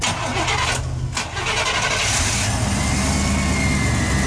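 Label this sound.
truck engine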